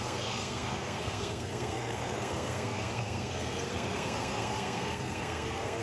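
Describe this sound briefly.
Several demolition-derby pickup truck engines revving hard at once, their pitches repeatedly rising and falling over a steady low rumble.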